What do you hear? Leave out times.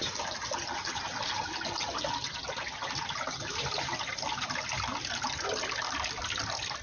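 Small stone cascade fountain trickling water into a garden pond.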